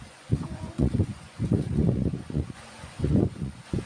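Irregular bumps and rustling close to the microphone as a paper copybook is picked up and handled, in several uneven bursts.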